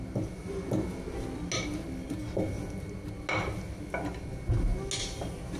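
Wooden rolling pin working a thin sheet of oiled parotta dough on a stone countertop, with soft rolling and rubbing and a few sharp clicks as the pin knocks the counter.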